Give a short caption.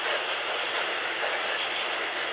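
Container wagons of a long freight train rolling past on steel wheels, a steady rolling noise on the rails.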